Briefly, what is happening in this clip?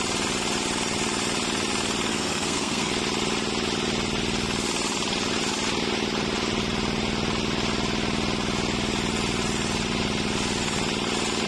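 Large circular saw bench ripping waru (sea hibiscus) wood into boards. The blade runs at a steady hum under a continuous bright cutting noise, with no pauses.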